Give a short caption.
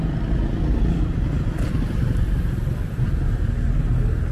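Street traffic: a motor vehicle's engine running, a steady low rumble.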